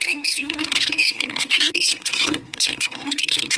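Homemade roller bender being hand-cranked through a motorcycle gearbox, squeaking and clicking in quick, irregular high chirps as its rollers press a 6 mm steel rod into a ring.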